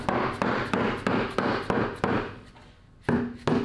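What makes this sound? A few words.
mallet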